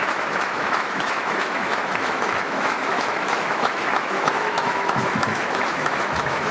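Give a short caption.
A large audience applauding steadily throughout, with scattered voices calling out over the clapping.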